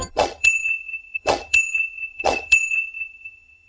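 Three bell-like dings about a second apart: each is a sharp strike followed by a single ringing tone that fades away, with the last one dying out near the end.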